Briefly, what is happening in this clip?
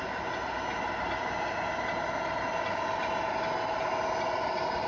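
Tamiya Scania R470 RC truck's sound unit playing a steady diesel engine sound.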